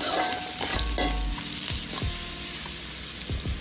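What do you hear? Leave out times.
Sliced onion and spices sizzling in oil in an aluminium kadai while a metal slotted spoon stirs and scrapes against the pan.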